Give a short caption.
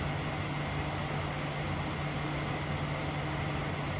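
Steady cockpit noise of a jet aircraft cruising at about 40,000 feet: an even rush of noise with a constant low hum.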